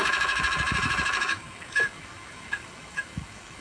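Apple IIe's Disk II floppy drive at boot: a rapid, even clatter for about a second and a half as the head is stepped back against its stop, then a few single clicks as the head steps while the disk loads.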